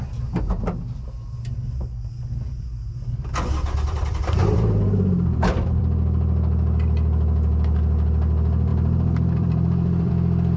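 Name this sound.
car engine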